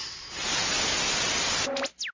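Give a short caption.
Static-like hiss.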